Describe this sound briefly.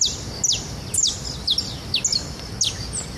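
Saffron finch (canário-da-terra) singing: about four phrases of quick, sharp, high notes that slur steeply downward.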